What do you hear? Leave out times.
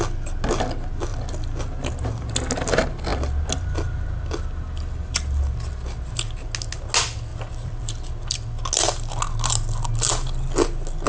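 A person chewing a crunchy toasted sesame rice cracker (bánh đa) with green mango and shrimp salad: irregular sharp crunches, coming in clusters with quieter chewing between.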